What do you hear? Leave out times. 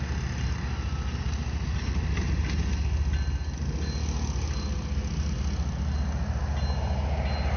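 Steady low rumble of a distant CSX diesel locomotive as the train approaches the crossing.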